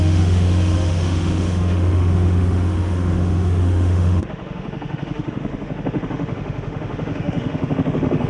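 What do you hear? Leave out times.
Steady engine hum from bushfire firefighting footage, changing abruptly several times as the shots cut.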